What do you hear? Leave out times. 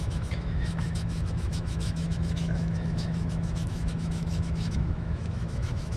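Knife blade slicing and scraping along an alligator's hide as it is skinned, in quick repeated short strokes.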